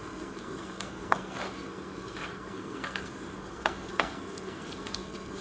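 A few light, irregular clicks and taps as onion pieces and knives are handled on plastic cutting boards, over a faint steady hum.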